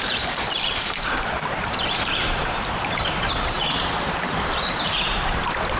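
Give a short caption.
Steady rush of a shallow stream's current flowing and rippling.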